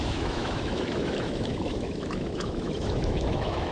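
Shallow wave wash rushing and swirling around bare feet at the water's edge, its foam fizzing with fine crackles in the middle, over a steady low rumble of wind on the microphone.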